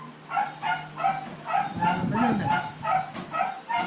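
A baby laughing in a quick string of high-pitched bursts, about three a second.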